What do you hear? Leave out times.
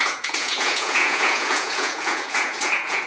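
A small group of people clapping their hands as the portrait is garlanded.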